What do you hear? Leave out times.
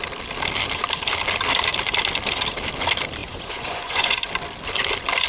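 Titus FTM mountain bike rolling over a dirt trail, the rear hub's freewheel ticking rapidly as it coasts, with constant rattle of the bike and its mounted camera over the rough ground.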